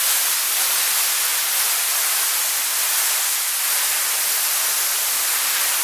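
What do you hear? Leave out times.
Waterfall pouring into a rock pool: a steady, even rushing hiss, strong in the highs with little low rumble.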